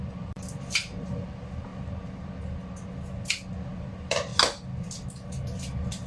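A handful of short clicks and knocks from a chef's knife being set down on a wooden cutting board and a bunch of yard-long beans being handled, the loudest pair about four and a half seconds in. A steady low hum runs underneath.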